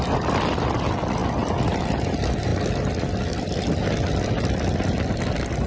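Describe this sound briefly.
Steady engine and road noise from a vehicle travelling at speed along a highway, heard from on board, with no sudden events.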